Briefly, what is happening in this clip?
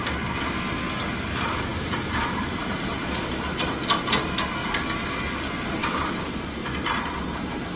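Small electric motors running, turning 3D-printed plastic cam-follower mechanisms that lift hanging weights: a steady mechanical whir with occasional sharp clicks.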